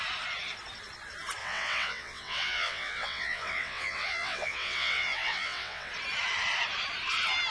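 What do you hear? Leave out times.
A flock of little corellas screeching, many harsh calls overlapping without a break.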